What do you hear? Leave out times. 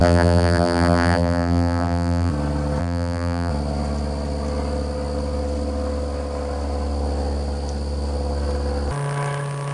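Steady low hum made of several fixed tones with a faint high-pitched whine above it.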